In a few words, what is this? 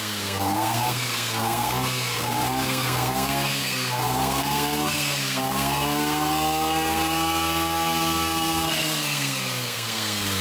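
brush cutter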